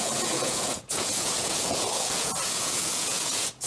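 Hose spray nozzle spraying water into the plastic recovery tank of a walk-behind floor scrubber, rinsing out dirty water and soil: a steady hiss of spray and splashing. It breaks off briefly about a second in and again near the end.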